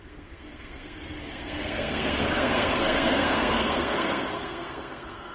Sound effects > Vehicles
Tram 2025-10-27 klo 20.12.59
Finland, Public-transport, Tram